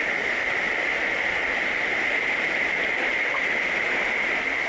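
Shallow river running over stones, a steady rush of water, with a steady high-pitched hum over it.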